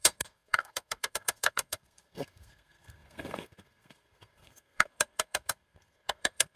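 Hammer tapping metal on metal in quick bursts of light strikes, seating the tapered stud of a new outer tie rod end into the steering knuckle. There is a brief rustle of handling midway.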